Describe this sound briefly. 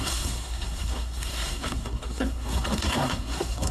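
Loose floor mats and the floor cover in a car trunk being handled and lifted: rustling and a few short knocks.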